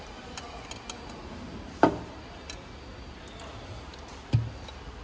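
Two knocks about two and a half seconds apart, with a few faint clicks between them: a phone-screen laminating mould being set into the chamber of a vacuum laminating machine and the chamber door being shut.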